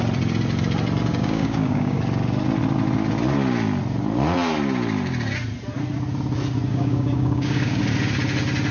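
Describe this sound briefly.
Drag-race motorcycle engines running at close range and being revved, their pitch sweeping up and down several times.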